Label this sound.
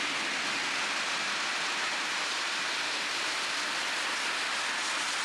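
freight train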